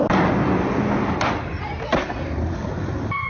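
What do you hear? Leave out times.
Skateboard wheels rolling on asphalt, with sharp clacks of the board popping and landing as a skater ollies over picnic tables.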